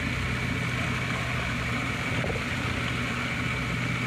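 Magimix food processor motor running with a steady hum and a thin whine while olive oil is poured in through its feed tube, blending hummus.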